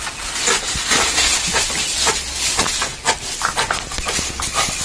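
Irregular light taps and clicks of kitchen prep: a knife chopping greens on a plastic cutting board and garlic cloves handled in a clay mortar. One sharper knock comes about four seconds in.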